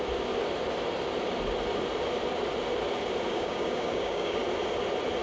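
Steady, even background noise, a low whooshing hum with no breaks or clicks.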